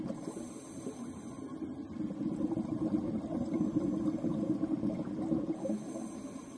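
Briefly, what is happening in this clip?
A scuba diver breathing through a regulator underwater: a short hiss of inhaled air.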